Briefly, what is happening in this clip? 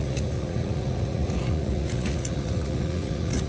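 Steady low mechanical hum inside a car, with a few light clicks and small rattles scattered through it.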